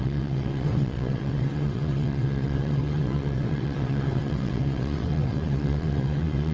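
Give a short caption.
Inside a DR1A diesel multiple unit running at steady speed: a constant low diesel-engine drone mixed with the rumble of wheels on the track, heard through the carriage.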